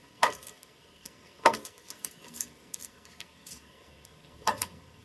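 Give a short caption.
Utility knife cutting plastic window frames off a model kit's sprue.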